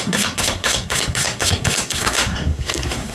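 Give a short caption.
A tarot deck being shuffled by hand.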